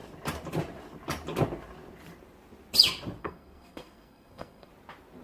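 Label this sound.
hydraulic press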